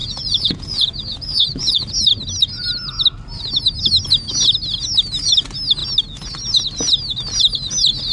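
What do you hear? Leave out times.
A crowd of young chicks peeping without pause, many short, high, falling calls overlapping.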